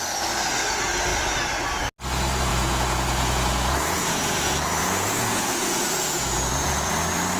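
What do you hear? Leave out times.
Mitsubishi Fuso 6D22 straight-six diesel truck engine running steadily on a test stand after its overhaul, loud.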